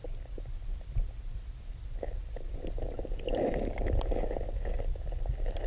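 Muffled underwater sound through a submerged action camera's housing: a steady low water rumble with small scattered clicks, louder for about a second around three and a half seconds in as a released smallmouth bass swims off.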